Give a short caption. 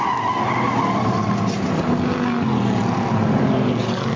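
Hobby stock race cars' engines running hard on a paved oval.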